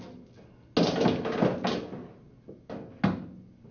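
The metal outer cabinet of a Whirlpool over-the-range microwave being lifted off its frame: a short clatter of light knocks about a second in, then a sharp knock and another small one near the end.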